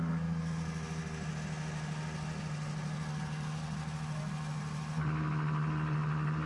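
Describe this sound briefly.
Ferrari Monza SP2's 6.5-litre V12 cold-starting.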